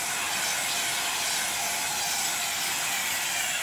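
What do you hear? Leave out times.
Class 390 Pendolino electric multiple unit passing close by without stopping: a loud, steady rush of wheels on rail and air, with faint tones that slowly fall in pitch as it goes by.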